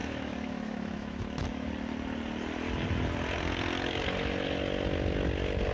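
Rusi RFi175 scooter's engine pulling away and accelerating. Its note climbs about two and a half seconds in and then holds steady, under wind and road noise, with one sharp click about one and a half seconds in.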